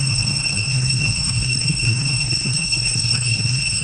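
Steady high-pitched insect drone, with a constant low hum underneath.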